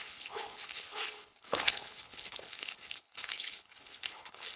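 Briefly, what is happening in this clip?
A hand squeezing and turning raw chicken pieces in a wet spice marinade in a glass bowl: soft squelching with irregular small clicks.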